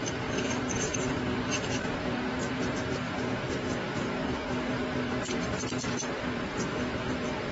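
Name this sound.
airbrush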